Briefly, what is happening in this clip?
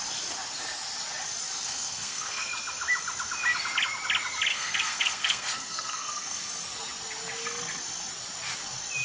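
Birds calling in short trills and clusters of rapid notes several times, over a steady high-pitched, pulsing insect chorus.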